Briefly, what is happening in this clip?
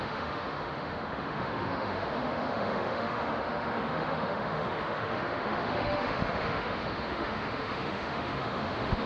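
Road traffic passing steadily.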